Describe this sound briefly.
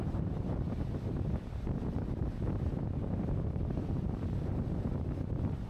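Wind buffeting the microphone in a loud, low, fluttering rumble, with ocean surf on the beach underneath.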